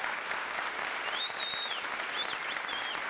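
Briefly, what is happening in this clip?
Studio audience applauding, starting suddenly and holding steady throughout.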